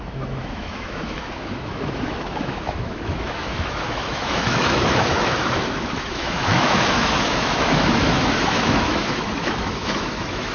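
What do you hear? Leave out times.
Sea surf surging and washing over shoreline rocks, with wind buffeting the microphone. The rush swells louder several times.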